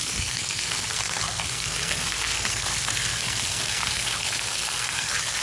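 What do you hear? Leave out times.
Splash pad water jets spraying and falling onto the wet play surface, a steady hiss of water.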